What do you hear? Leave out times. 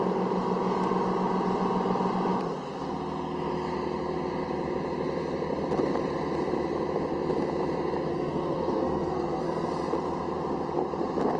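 Heavy diesel engines of a stationary LARC amphibious vehicle and the cement mixer on its deck running.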